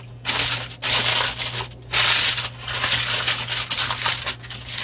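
Aluminum foil crinkling and crackling in irregular bursts as hands crimp it tightly around the rim of a baking pan, loudest about two seconds in.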